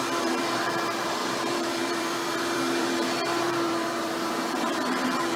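Hoover Turbopower 4000 upright vacuum cleaner running steadily on carpet, its motor hum shifting slightly in pitch as the head is pushed back and forth.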